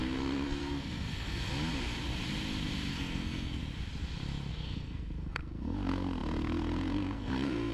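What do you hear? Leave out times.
Kawasaki KX450F's 450 cc single-cylinder four-stroke motocross engine at race pace, heard from a camera on the bike. It is loud throughout, its pitch climbing and dropping back again and again as the rider accelerates, shifts and rolls off into corners.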